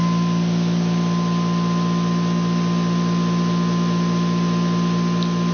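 ReGenX generator prototype and its electric prime mover running steadily at about 3,450 RPM on no load: a steady machine hum with a strong low tone and a fainter, thin high tone above it.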